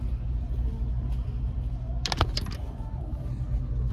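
Steady low background rumble of a large store, with a short cluster of sharp clicks a little past halfway.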